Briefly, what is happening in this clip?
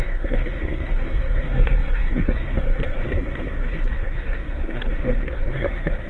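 Underwater ambience heard through a camera housing: faint scattered crackling clicks over a low rumble and a faint steady hum.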